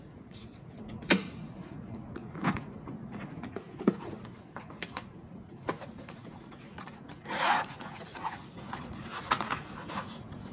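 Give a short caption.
Scattered clicks, taps and rustles of small items being handled and packed into a leather handbag, including plastic cards.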